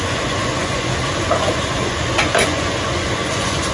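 Meat tipped from a bowl into a steel stock pot and scraped out with a wooden spoon, with two light knocks, over a steady kitchen hiss.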